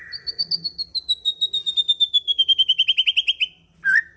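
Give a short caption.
White-rumped shama (murai batu) singing: loud phrases of rapid repeated notes and trills, broken by short pauses.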